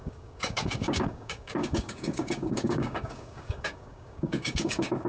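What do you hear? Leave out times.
Phyllo pastry being trimmed and cut in a metal baking tray.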